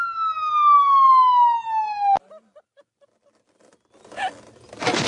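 A single police-siren wail falling slowly in pitch, cut off abruptly about two seconds in. After a short near-silence, a loud noisy stretch begins near the end.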